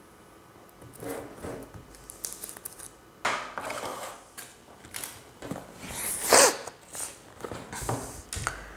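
Packaging of an OPPO Reno 5 Pro being handled as the black inner cardboard box is slid out of its teal outer sleeve. It gives a run of rasping scrapes and rustles of cardboard and plastic wrap, starting about a second in, with a few sharper scuffs.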